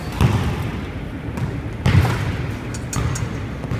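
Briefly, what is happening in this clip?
Basketball repeatedly bouncing and hitting the hardwood floor, rim and return net as shots are taken and fed back by a shooting machine.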